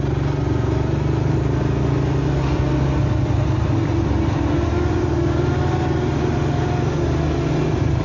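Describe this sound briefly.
Heavy diesel truck engines running steadily at low speed, the pitch wavering slightly, as a loaded sugarcane truck convoy creeps down a steep grade. A deep, continuous rumble.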